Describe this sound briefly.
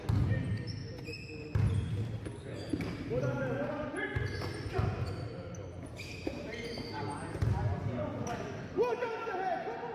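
Basketball bouncing on a sports-hall floor, with players' voices and shouts echoing through the hall.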